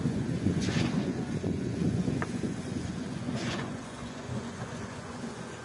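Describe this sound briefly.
Truck-mounted concrete pump and concrete mixer truck running during a foundation pour.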